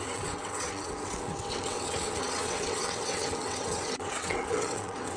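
Wooden spatula stirring dry granulated sugar around a nonstick frying pan, a continuous scraping of sugar crystals against the pan; the sugar is still dry and unmelted.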